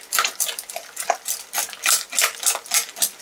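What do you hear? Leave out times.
Wire balloon whisk beating batter in a glass bowl: quick clicking strokes.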